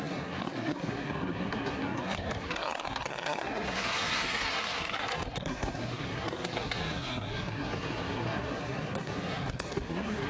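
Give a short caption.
Fireworks display.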